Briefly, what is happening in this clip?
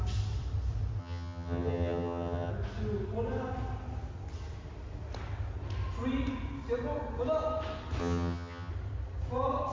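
A man's voice speaking in short phrases, over a steady low hum.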